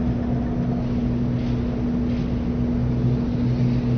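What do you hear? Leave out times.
Steady low electrical hum with a constant pitched tone, heard as room tone.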